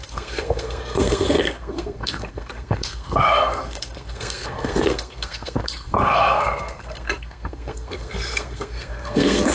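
Close-miked eating: wet chewing with many small smacking clicks, and a louder mouth sound every second or two as spoonfuls of soup and rice go in.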